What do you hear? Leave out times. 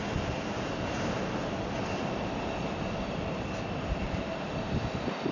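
Boeing 777-300ER's GE90-115B turbofan engines on final approach.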